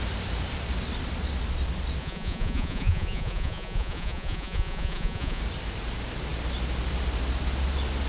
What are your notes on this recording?
Un hypolaïs polyglotte chante dans un buisson agité par le vent, quelques bruits de la circulation automobile. Sous un soleil de plomb je m'abrite sous un parapluie multicolore qui peut aussi servir d'abri antivent pour les micros sur pied.